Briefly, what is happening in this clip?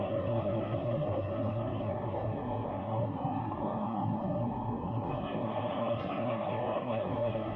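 Steady rumbling drone in the dance piece's soundtrack.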